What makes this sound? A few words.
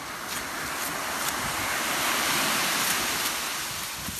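surf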